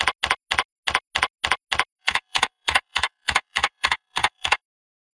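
Computer keyboard being typed on: about seventeen even keystrokes at three to four a second, each a quick double click of key press and release, stopping about a second before the end.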